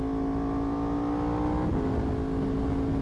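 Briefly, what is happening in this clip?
Yamaha R1 inline-four engine running at a steady high pitch while cruising, with a low rush of wind and road noise underneath.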